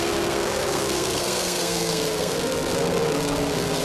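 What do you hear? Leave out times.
Engines of several racing powerboats running flat out as the boats pass, loud and steady, their pitch dipping and rising as they go by.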